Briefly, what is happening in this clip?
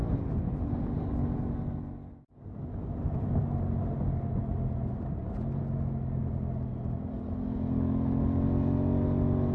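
Aprilia Tuono 660's parallel-twin engine running at road speed, heard from the rider's seat.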